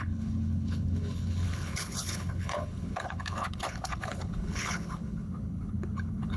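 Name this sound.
aluminium foil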